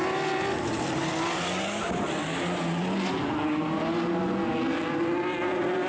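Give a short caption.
Several autocross Super Buggies racing on a dirt track, their engines revving hard and rising and falling in pitch as they accelerate, back off and pass one another.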